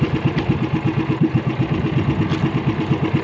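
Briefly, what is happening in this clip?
Small engine of a motorized outrigger boat running steadily at a constant speed while trolling.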